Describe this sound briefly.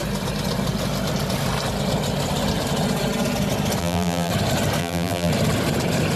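Mercury 25 hp outboard motor running steadily with its lower unit in a tub of water, churning and splashing the water.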